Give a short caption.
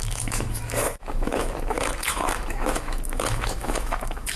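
A person biting and chewing chicken and rice from chicken biryani eaten by hand, close to the microphone, with many short, irregular mouth clicks throughout.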